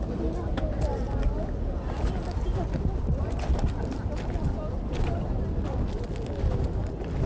Flohmarkt Mauerpark, Berlin
Weg von der gegenüberliegenden Straßenseite zum Eingang des Flohmarktes. Straßenmusiker -> Sopransaxophon mit playback aus Brüllwürfel
Berlin, Germany